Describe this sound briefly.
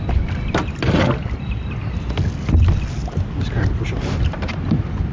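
Hobie Outback kayak being paddled out: irregular paddle splashes and knocks against the plastic hull.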